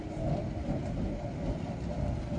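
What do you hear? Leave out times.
Diesel work locomotives hauling a train of subway work cars slowly past: a low, steady engine drone over the rumble of the cars rolling on the rails.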